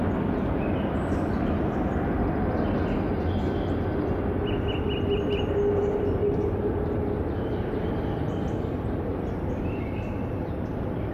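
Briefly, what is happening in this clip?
Woodland ambience.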